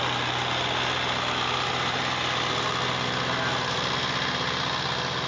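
Heavy super stock pulling tractor, a modified Massey Ferguson 2805 with a diesel engine, idling steadily.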